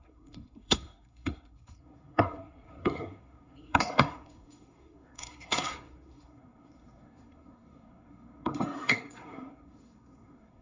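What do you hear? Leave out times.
A utensil repeatedly clinking against a glass bowl while cooked barley rice and egg are mixed in it.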